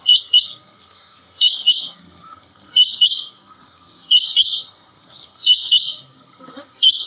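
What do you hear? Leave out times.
Male rain quail calling.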